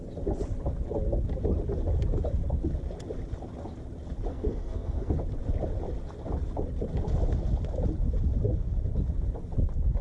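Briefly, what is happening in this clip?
Wind rumbling on the microphone of a camera mounted on a bass boat's bow, with small waves lapping irregularly against the hull.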